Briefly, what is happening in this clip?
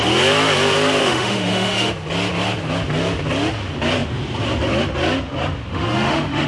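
A rock bouncer's LS V8 engine revving hard on a steep dirt hill climb, its pitch swinging up and down again and again as the throttle is worked.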